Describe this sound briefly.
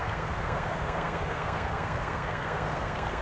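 Shallow river water flowing steadily over stones, a constant rush and ripple.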